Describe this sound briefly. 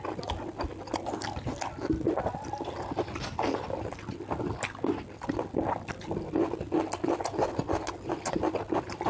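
Close-up mouth sounds of a person eating rice and chicken curry by hand: chewing, lip smacks and small wet clicks, with fingers gathering rice off the plate.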